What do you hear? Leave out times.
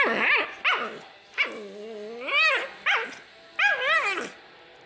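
Pit bull–type dogs wrestling.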